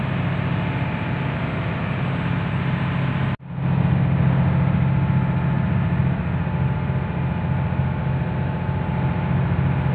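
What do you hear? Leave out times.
A launch's engine running steadily as the boat travels at speed, a constant low drone.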